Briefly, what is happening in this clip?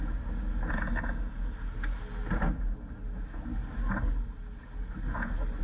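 Wind buffeting the microphone over water rushing past the hull of a VJ12 sailing dinghy running fast under spinnaker, with frequent splashes and slaps of chop against the bow.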